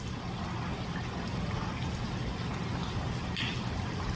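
Steady hiss of rain falling on leafy vegetation, with one sharp click about three and a half seconds in.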